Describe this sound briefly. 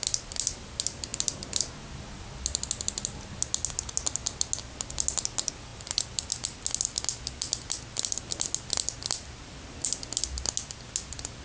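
Long fingernails tapping on a lip gloss tube: rapid flurries of light, crisp clicks.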